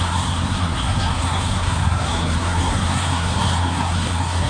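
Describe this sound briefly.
Steady low diesel drone of a Caterpillar D6R bulldozer pushing soil.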